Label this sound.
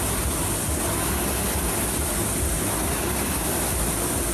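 rowing machine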